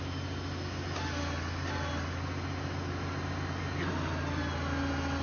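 Tree spade truck's engine running steadily while it drives the hydraulics that move the spade's cylinders and blades, with a steady hum throughout. A few short metallic clicks or knocks near the start, about a second in and near four seconds in.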